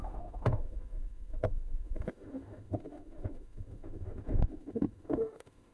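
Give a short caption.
Underwater sound through a speargun-mounted camera.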